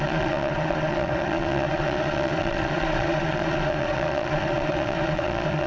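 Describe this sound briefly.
Race car's engine running at steady, unchanging revs as the car cruises at speed, a constant drone over road and wind noise.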